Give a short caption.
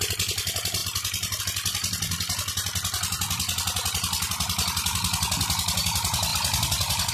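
Single-cylinder diesel 'Peter' engine running steadily at a tubewell, pumping water that gushes out of the outlet into a concrete channel.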